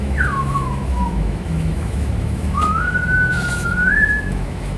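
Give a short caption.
Three whistled phrases.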